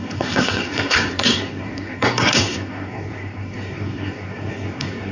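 Metal spoon scraping and clinking inside a stainless-steel mixer-grinder jar while scooping out soft ice cream: a cluster of short scrapes about half a second in and another burst near the middle, over a faint steady hum.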